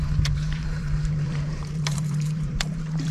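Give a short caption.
Small fishing boat's motor humming steadily at low speed, with scattered light clicks and taps over the hum.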